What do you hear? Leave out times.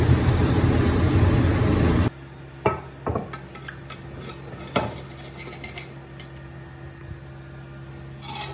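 A loud, steady rushing noise as a pot of pilao rice cooks over the heat.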